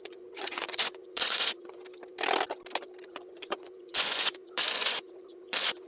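Stick (arc) welder striking short arcs: about six brief bursts of arc crackle, each under half a second, as small tack welds are laid on a steel part. A steady hum runs underneath.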